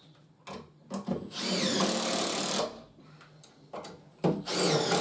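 Cordless drill-driver running in two bursts of about a second and a half each, driving screws into timber, its motor pitch rising and dipping as it works.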